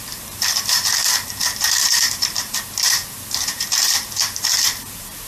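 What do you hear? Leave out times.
A magnetic 3x3 speed cube (MF3RS M 2020) turned fast in a speedsolve: quick bursts of plastic clicking layer turns with short pauses between them.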